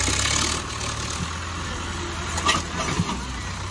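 Diesel tractor engines running steadily with a deep, loud rumble, with a couple of short knocks about three seconds in.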